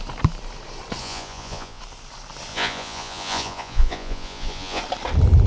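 Footsteps crunching and scuffing on dry dirt and pine needles while walking, with a low rumble on the microphone about two-thirds of the way in. A faint, fast, even ticking starts near the end.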